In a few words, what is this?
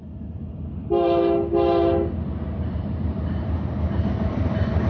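train horn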